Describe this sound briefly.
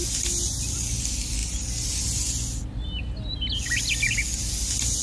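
Birds chirping in short tweets, over a steady low hum and a high hiss that comes and goes in even stretches.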